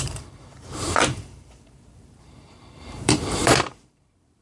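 Plastic housing of a car charger snapping and clicking as it is pried apart with a screwdriver, freeing the circuit board. There are four short, sharp snaps, the last two close together.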